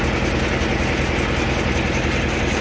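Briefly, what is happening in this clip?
Engine running at a steady speed, with a regular pulsing beat.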